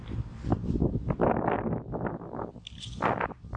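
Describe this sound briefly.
Wind buffeting the camera microphone in gusts, with scattered knocks and rustles of handling and movement.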